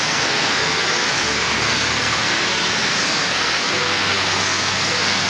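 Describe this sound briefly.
Steady rush of a waterfall: an even, unbroken hiss of falling water.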